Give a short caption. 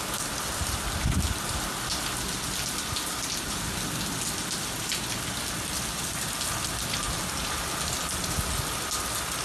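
Steady rain falling, with many sharp ticks of drops hitting nearby surfaces.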